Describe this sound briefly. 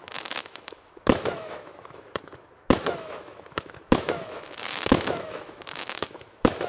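A 30-shot aerial repeater cake firing.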